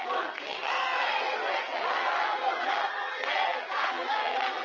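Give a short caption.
A crowd of young people shouting and cheering.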